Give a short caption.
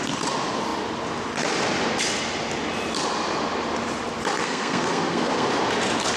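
Tennis rally on an indoor court.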